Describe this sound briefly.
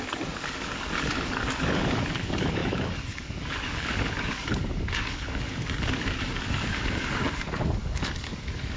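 Mountain bike riding down a dirt trail: wind rushing over the handlebar-mounted camera's microphone and tyres rolling on dirt, with frequent knocks and rattles as the bike goes over bumps.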